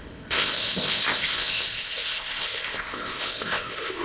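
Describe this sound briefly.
A metal spoon clicks a few times against a metal pot while a salad is stirred.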